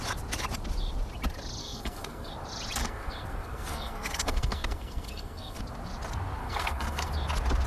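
Scattered light knocks, taps and clicks on wood as a person works along a wooden boat's keel and plywood station molds, with louder knocks about four and a half and seven and a half seconds in.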